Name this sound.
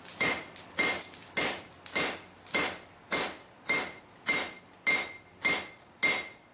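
hammer on anvil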